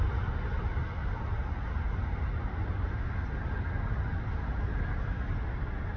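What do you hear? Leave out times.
Emirates Airbus A380-842's four Rolls-Royce Trent 970 engines at takeoff power during the takeoff roll: a loud, steady rumble, heaviest in the deep bass.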